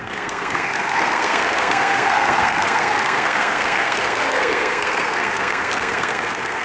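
Audience applauding, swelling over the first second, holding steady, then fading near the end.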